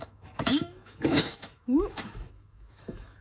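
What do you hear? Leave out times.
A wooden canteen-of-cutlery case being handled and opened: a few sharp clicks and knocks from its catches and lid.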